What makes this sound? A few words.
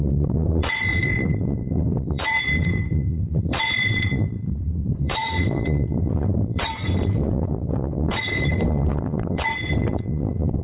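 pistol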